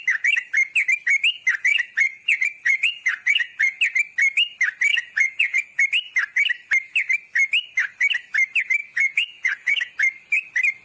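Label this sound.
bulbul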